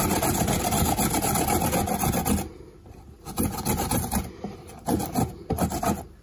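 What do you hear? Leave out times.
Fresh ginger root grated by hand on a stainless steel grater plate.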